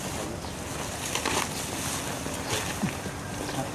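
Dry rice straw rustling and crackling as people step and crouch in it, with a brief cluster of louder crackles about one and a half seconds in.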